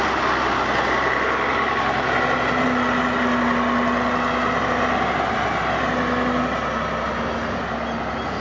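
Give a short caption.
Stalowa Wola Ł-34 wheel loader's diesel engine running steadily as the machine works a straw stack with its stacking fork, with a steady high whine over the engine.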